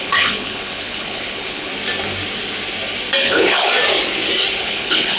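Chicken and tomato masala frying in a large metal pot, with a steady sizzle. A metal spoon knocks against the pot once about a third of a second in. From about three seconds in the spoon stirs and scrapes through the frying masala, and the sizzle grows louder as it is turned over.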